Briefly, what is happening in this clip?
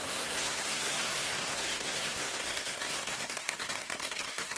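About 8000 firecrackers going off in a continuous, dense rapid-fire crackle of bangs.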